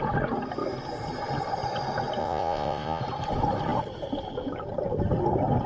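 A diver's underwater breathing: exhaled air bubbling and gurgling past the microphone, easing off about three and a half seconds in.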